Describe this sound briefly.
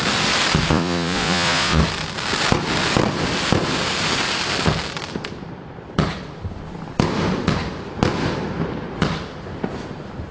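30 mm consumer firework cakes firing shot after shot.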